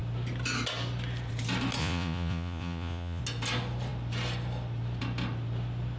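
Metal hand tools, a steel square and a tape measure, clinking and scraping on a steel plate over an expanded-metal table top, in a few short clatters about a half, one and a half and three and a half seconds in. A steady low hum sits underneath.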